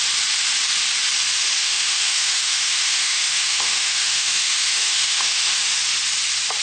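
Chicken and vegetables sizzling loudly as they stir-fry in a wok, a steady hiss that starts suddenly. A wooden spoon ticks against the pan a few times in the second half, and the sizzle eases off slightly near the end.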